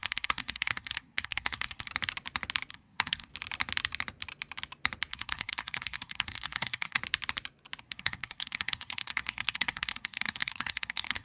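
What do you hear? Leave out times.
Fast touch-typing on a KBDFans Tofu60 2.0 60% mechanical keyboard built top-mount with an aluminium plate, plate foam only and lubed Built by Nim linear switches.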